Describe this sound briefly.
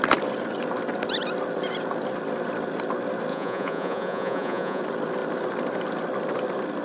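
Small boat motor running steadily, a buzzing drone with a thin high whine that sounds like a fly.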